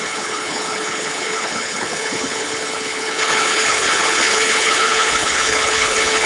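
Ride-on miniature railway work train running along the track: a steady whine over continuous rolling noise, getting louder and rumblier about three seconds in.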